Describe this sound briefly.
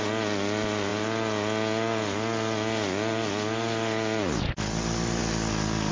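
Stihl gas string trimmer running at high throttle while cutting grass.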